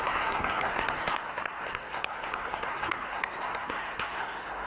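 Audience applauding in a lecture hall, the clapping fading away toward the end.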